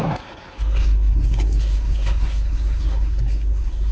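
Subaru WRX on the highway: road and wind noise outside the moving car, cut off suddenly under half a second in. After a short gap comes a steady low rumble of the car heard from inside the cabin.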